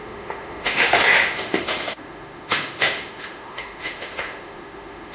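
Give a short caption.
Hand tools working on a mountain bike: scattered clicks and metal knocks at the front axle and brake caliper.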